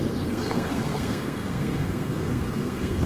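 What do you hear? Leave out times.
Outdoor ambience: a steady low rumbling noise.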